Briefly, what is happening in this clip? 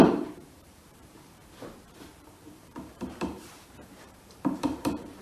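Hammer tapping wooden dowels into the shelf unit's centre panel.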